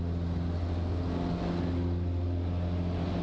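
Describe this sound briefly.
Super Decathlon's four-cylinder Lycoming engine and propeller droning steadily, heard from inside the cockpit.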